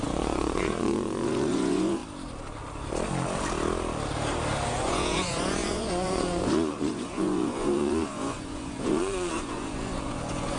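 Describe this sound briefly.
Motocross bike engine, heard on board, revving up and dropping back over and over as the rider works the throttle around the dirt track.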